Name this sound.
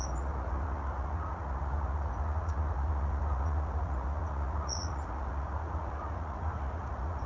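bird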